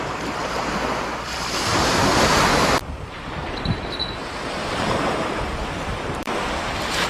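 Small waves washing onto a pebble beach, with wind on the microphone. A louder rush of surf builds about one and a half seconds in and cuts off suddenly about halfway through.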